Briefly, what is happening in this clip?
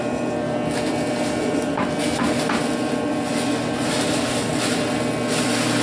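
Corded electric hair clipper running with a steady buzz as it cuts a toddler's short hair, broken by scattered clicks and short louder scratchy noises.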